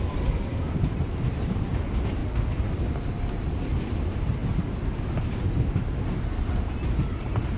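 Waltzer fairground ride running: a steady rumble of the spinning cars and rotating platform, heard from inside a moving car.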